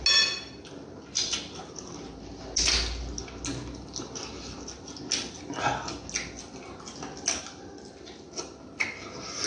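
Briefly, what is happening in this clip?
Close-up eating of fufu and egusi soup: wet squelches and mouth smacks with scattered clicks of dishes.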